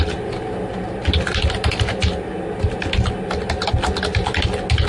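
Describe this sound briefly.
Computer keyboard being typed on.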